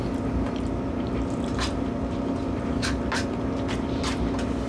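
Someone eating from a plate: a few light clicks of a metal fork against the plate and quiet chewing, over a steady low hum.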